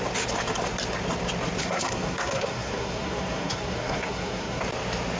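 Metal parts clinking and rattling against a sheet-metal drive chassis as components are pulled out by hand, a cluster of louder clinks about one and a half to two and a half seconds in, over a steady low hum.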